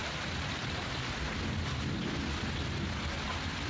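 Small fish frying in oil in a wok on a portable gas stove: a steady sizzling hiss over a low rumble.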